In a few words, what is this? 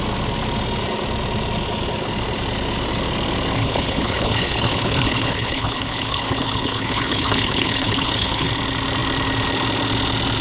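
diesel engine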